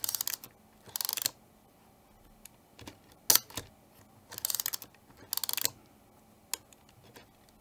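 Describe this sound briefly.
Minolta AL-F 35 mm rangefinder being worked by hand again and again: the film advance lever wound with short ratcheting rasps, and the shutter fired with single sharp clicks, with quiet gaps between.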